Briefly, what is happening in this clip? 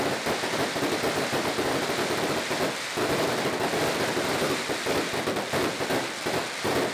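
Fireworks going off close by: a dense, unbroken crackle of firecrackers with many sharp bangs, over the rush of spark fountains.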